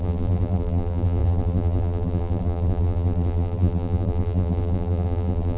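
Railway locomotive running steadily, a loud low engine drone and rumble with no chuffing rhythm.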